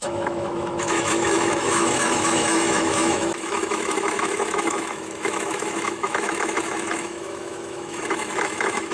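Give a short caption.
Benchtop band saw running and cutting a block of linden wood, a steady motor hum under the rasp of the blade in the wood, rising and falling as the block is fed.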